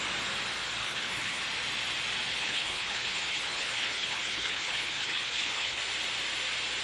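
Dyson Airwrap running with its curling barrel, a steady rush of air with a faint high whine, as it winds and dries a section of hair.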